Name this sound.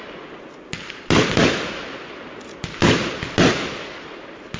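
fireworks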